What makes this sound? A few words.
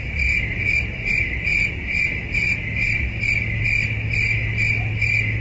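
cricket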